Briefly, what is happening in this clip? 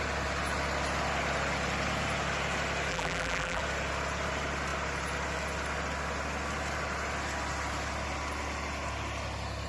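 SAME Minitauro 50 tractor's air-cooled diesel engine running steadily as the tractor pulls a plough through the soil.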